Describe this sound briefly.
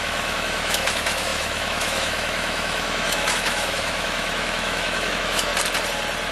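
A Massey Ferguson vineyard tractor's diesel engine runs steadily while it drives along a vine row with a green-shoot tying machine mounted.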